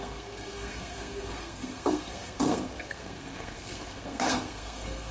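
Steel ladle stirring moringa greens in a metal kadai, knocking and scraping against the pan three times, about two seconds in, half a second later, and loudest near four and a half seconds.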